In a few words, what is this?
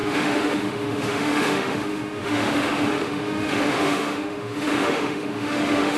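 plastic grinder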